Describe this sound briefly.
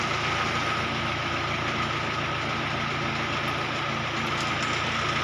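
Self-loading concrete mixer's diesel engine running steadily with a steady whine, as wet concrete slides down its discharge chute into drain formwork, with scattered small knocks and scrapes.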